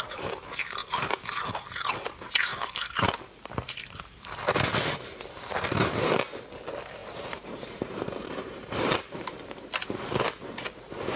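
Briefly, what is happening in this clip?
Close-miked chewing of a mouthful of frozen compressed shaved ice.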